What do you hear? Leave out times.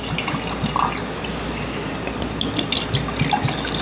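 Drinks poured from bottles into glasses.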